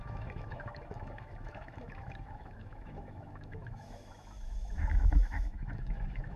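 Underwater sound picked up by a submerged camera: a constant low watery rumble, then a scuba diver's regulator breath, a hiss of inhalation about four seconds in followed by a loud, low rush of exhaled bubbles.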